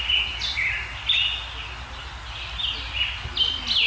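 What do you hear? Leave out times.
Songbirds chirping and singing in quick runs of short, high notes.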